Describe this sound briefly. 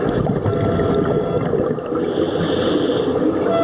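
Underwater sound of scuba divers breathing through their regulators.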